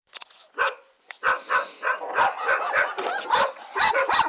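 Short, loud calls from an animal, repeated about three times a second and starting about half a second in.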